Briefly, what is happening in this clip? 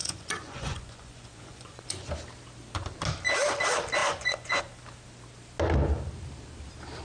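A cordless drill running in several short bursts as it drives the rear sprocket's mounting bolts home, with clicks, rattles and scrapes of the bicycle wheel and sprocket being handled between bursts.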